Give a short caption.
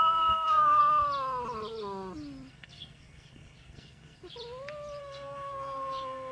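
A cat yowling.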